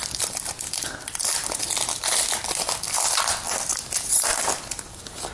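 Foil trading-card hobby pack being torn open by hand: a run of crackling tears and crinkles of the foil wrapper, with the sharpest rip near the end, then it stops about four and a half seconds in.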